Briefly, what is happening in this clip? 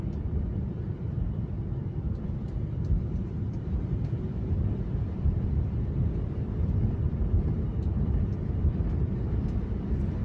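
Steady low rumble of a car's engine and tyres while driving on city streets, heard from inside the cabin.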